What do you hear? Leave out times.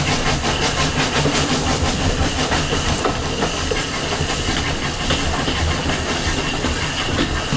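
A steam-hauled train's coaches running along the track, heard from a carriage window: a steady rumble and rush with the rhythmic clickety-clack of the wheels over the rail joints.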